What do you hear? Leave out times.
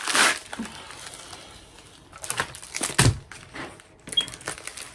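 Plastic packaging crinkling and rustling in handling: a grey poly mailer and the clear plastic sleeve of a rolled canvas. The rustles come in uneven bursts.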